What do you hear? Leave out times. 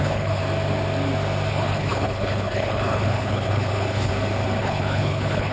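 Steady low electrical hum of a reef aquarium's pumps and equipment.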